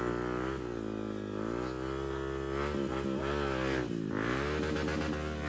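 Off-road dirt bike engine being ridden, its revs rising and falling several times as the throttle is opened and closed.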